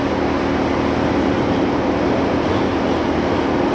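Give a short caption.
Chainsaw engine running steadily at idle.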